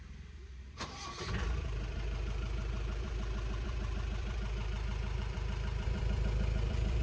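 2004 Mahindra Major jeep's diesel engine cranked on the starter and catching about a second in, then idling steadily and running a little louder from about five and a half seconds in.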